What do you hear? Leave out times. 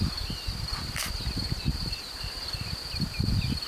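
Crickets chirring in one steady high tone throughout.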